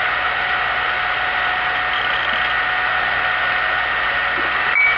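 Steady workshop hum with a faint constant whine, then a single sharp metallic clink with a short ring near the end, a steel hand tool striking the milling machine's vise.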